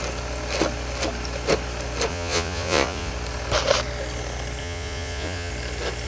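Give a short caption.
Battery-operated gravel siphon's small motor running with a steady hum.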